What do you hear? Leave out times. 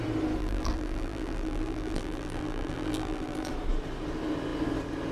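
Branson compact tractor's diesel engine running steadily while its front-loader grapple handles an oak root ball, with a few sharp knocks along the way.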